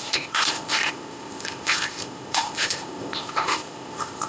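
Glossy slime with small beads mixed in, squeezed and kneaded by hand, giving a run of short wet pops and clicks. The loudest pops come about half a second in and about two and a half seconds in, and they thin out near the end.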